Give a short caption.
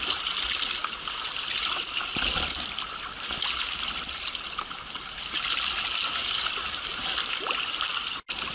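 Sea water splashing and trickling around a sea kayak being paddled through foamy surf: paddle blades dipping and dripping and water washing along the hull, over the hiss of small breaking waves.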